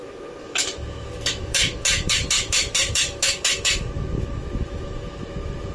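Steel chipping hammer knocking the slag off a fresh spot weld on a bolt held in a vise. There is one strike about half a second in, then a quick run of about a dozen sharp metal taps, roughly five a second, which stops around three and a half seconds in.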